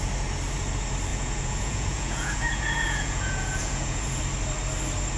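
Steady low drone of idling construction machinery engines. About two and a half seconds in, a rooster crows briefly.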